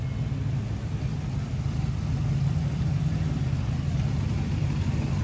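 Red Model A–style hot rod sedan's engine running at low speed as the car rolls past close by, a steady low rumble that grows a little louder about two seconds in.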